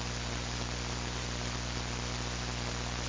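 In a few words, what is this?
electrical hum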